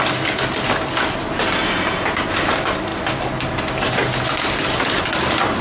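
HP Pavilion G7 laptop booting Windows: irregular light clicks and ticks, typical of its hard drive seeking, over a low steady hum.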